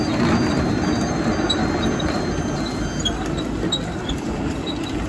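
Garden-scale Thomas the Tank Engine model train running round its track with a rake of trucks: a steady hum and rumble of the electric motor and wheels on the rails.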